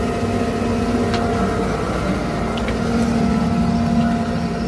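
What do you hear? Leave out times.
A car ferry's engines running: a steady drone with a constant hum in it.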